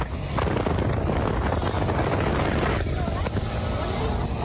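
Wind buffeting a phone microphone on a moving motorbike, a loud low rumble with the road and motorbike noise under it.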